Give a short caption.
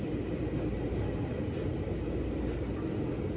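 Inside a KRL commuter electric train running along the track, a steady, heavy rumble of the carriage.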